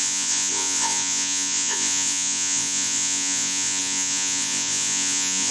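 Chopped onion and garlic sizzling in hot oil in a metal pan as they are sautéed, stirred with a slotted metal turner that clinks against the pan a few times in the first two seconds.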